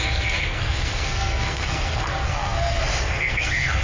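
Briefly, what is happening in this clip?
Bulbuls calling.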